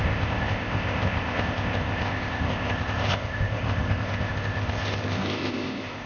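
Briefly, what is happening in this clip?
Supercharged engine of a modified 4x4 pulling truck idling.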